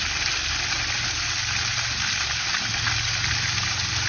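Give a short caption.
Small floating pond fountain spraying a jet that falls back onto the water: a steady, splashing hiss with a low rumble underneath.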